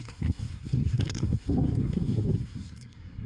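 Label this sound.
leash clip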